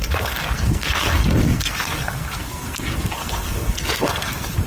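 Feet wading through shallow muddy pond water: irregular steps and splashes, the sharpest just after the start.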